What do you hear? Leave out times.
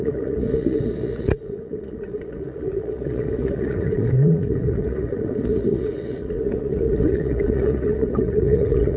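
Underwater sound of a scuba diver breathing.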